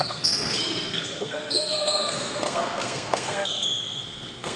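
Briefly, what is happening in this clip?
Live sound of an indoor basketball game: a basketball bouncing on the hardwood gym floor, short high sneaker squeaks and indistinct players' voices echoing in the hall.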